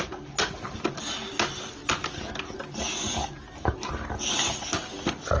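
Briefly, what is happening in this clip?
Boxer dog sniffing around a baby in short noisy breaths, with several sharp taps and clicks of small hands on a plastic activity toy.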